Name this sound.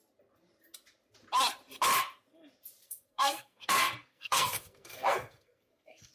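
dog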